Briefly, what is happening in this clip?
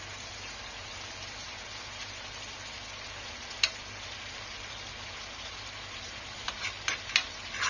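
Chicken frying in a sac pan, a thin sheet-iron pan, with a steady sizzle that grows slightly louder.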